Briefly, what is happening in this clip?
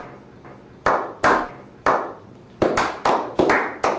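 Slow clap by a small group.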